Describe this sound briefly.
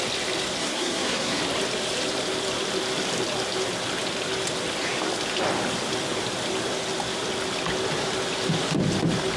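Water running steadily with scattered knocks and clatter.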